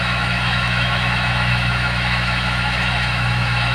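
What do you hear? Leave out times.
Tractor diesel engine running steadily under load as it pulls a bed-forming implement through tilled soil.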